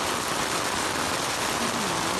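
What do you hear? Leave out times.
Heavy rain pouring onto concrete paving: a steady, dense hiss.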